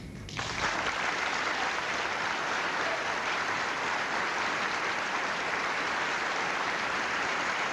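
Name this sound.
applause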